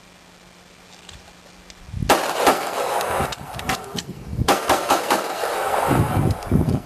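Pistol fire in the FAST drill: about two seconds in, two quick shots, then a pause with small clicks of a magazine reload, then four quick shots in a row. Each shot is followed by a long echo.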